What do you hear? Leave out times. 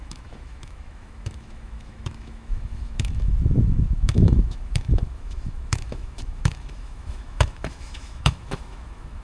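A football bouncing and being struck on a hard artificial pitch: a long run of sharp, separate thuds.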